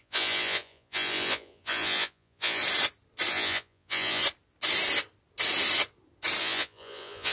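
Aerosol can of SA90 spray contact adhesive hissing out in short, even squirts, about a dozen at roughly one and a half a second, with a brief pause near the end, as the glue is laid on liberally.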